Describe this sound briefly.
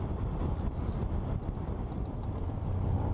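Motorcycle engine running under way, heard from a camera mounted on the bike, with steady road and wind noise as it rides through traffic.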